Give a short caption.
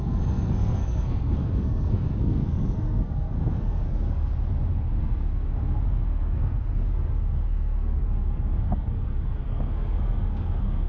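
Road noise from a car driving on a city avenue: a steady low rumble of tyres and engine.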